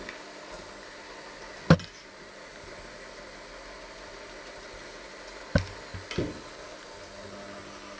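Electric hand mixer running with its beaters in a stainless steel bowl of flour dough, a steady motor hum. The beaters knock sharply against the bowl twice, about one and a half seconds in and about five and a half seconds in, the second followed by a few lighter knocks.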